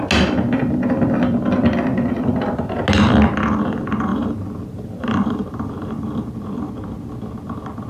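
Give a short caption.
Glass marble rolling through a wooden block marble run. First comes a steady rolling rumble along a wavy carved track, with sharp knocks a few times as it drops onto the next pieces.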